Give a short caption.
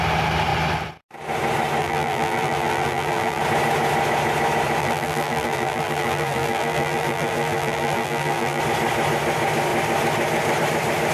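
A tractor engine and the grain auger it drives are running steadily, with wheat pouring from a truck into the auger hopper.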